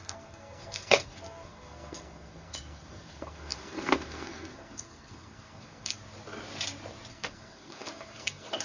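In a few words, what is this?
object handling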